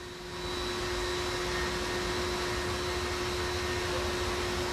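Steady whooshing machine noise, like an electric fan or blower, that comes up about half a second in and holds level over a constant hum.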